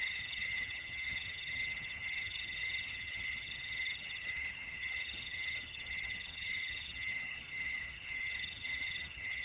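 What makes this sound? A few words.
insects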